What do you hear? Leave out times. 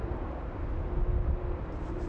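Boeing 747-400 Combi's four General Electric CF6 turbofans running at taxi idle: a steady low rumble with a constant droning tone as the jet rolls slowly onto its stand.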